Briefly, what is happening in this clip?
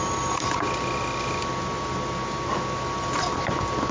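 Irregular sharp pops and clicks of carbon dioxide from an actively fermenting imperial stout bubbling through a blow-off hose and airlock, over a faint steady hum.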